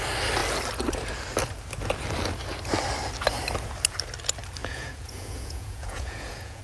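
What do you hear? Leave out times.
Shallow creek water sloshing and splashing around a wader-clad trapper's legs as he works at the bank, with many scattered sharp clicks and knocks from handling the trap stake, cable and tools.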